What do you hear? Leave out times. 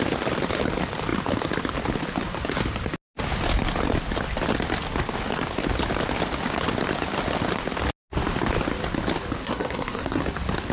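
Rain pattering steadily on a tarp overhead: a dense, irregular spatter of drops.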